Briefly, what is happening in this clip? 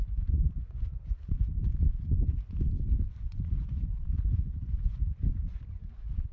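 Uneven, gusting wind rumble buffeting the microphone, with footsteps on dry, scrubby ground underneath.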